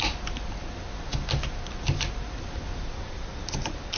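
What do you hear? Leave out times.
Computer keyboard being typed on: faint, irregular key clicks in short runs with pauses between them as a command is typed out.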